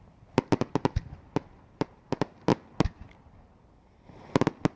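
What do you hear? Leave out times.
Aerial firework shells from a Raffaele Fireworks night display bursting with sharp bangs. The bangs come singly.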